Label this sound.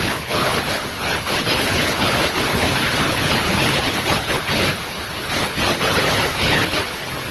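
wind noise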